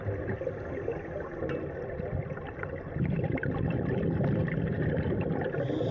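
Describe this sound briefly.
Scuba regulator breathing underwater.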